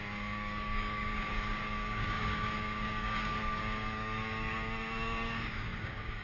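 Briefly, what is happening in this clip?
Derbi Senda moped engine running at a steady cruise on the move, with wind rushing over the microphone.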